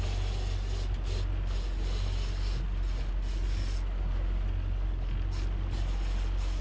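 Outboard motor running steadily as the boat trolls, a low even drone, mixed with the rush of wind and water from the wake.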